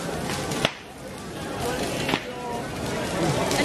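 Large effigy bonfire burning: a steady rush of flames broken by two sharp cracks, about a second in and again past two seconds, with crowd voices in the background.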